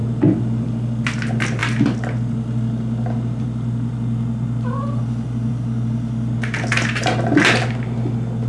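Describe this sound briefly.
A kitten's paws and a feathered bungee toy knocking and skittering on a hard floor as she jumps and pounces, in scattered clusters of short sharp taps, over a steady low hum.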